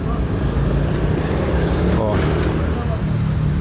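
Steady low hum of a vehicle engine running in the background, with a single spoken word about two seconds in.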